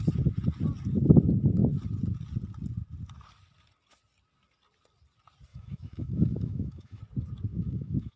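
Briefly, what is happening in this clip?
Low rumbling noise in irregular bursts.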